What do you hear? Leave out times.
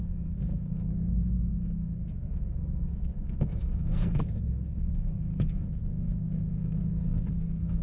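2021 Chevrolet Silverado Trail Boss pickup driving a rough off-road trail: a steady low drone of engine and tyres, with scattered clicks and rattles from the truck over the uneven ground.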